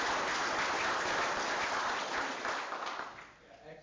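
Audience applauding, the clapping dying away about three and a half seconds in.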